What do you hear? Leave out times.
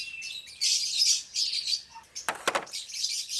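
Birds chirping busily and continuously, a high twittering chatter that starts a moment in. A few sharp knocks are heard over it.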